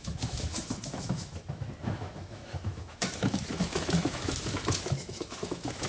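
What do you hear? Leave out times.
An Italian greyhound moving about.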